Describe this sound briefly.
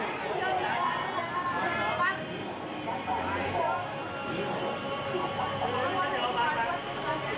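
Many children's voices chattering at once, overlapping into a steady babble with no single speaker standing out.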